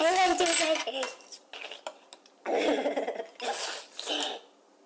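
Boys' voices, with spoons clinking and scraping in ceramic bowls. The voices stop about a second in and return in two short bursts a little past the middle.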